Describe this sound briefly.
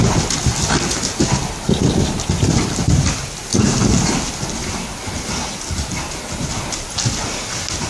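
Horse's hoofbeats at a canter on the soft sand footing of an indoor riding arena.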